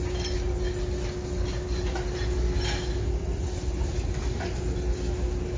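Shop-floor ambience picked up by a handheld phone: a low rumble with a steady hum running through it, and a few faint clicks.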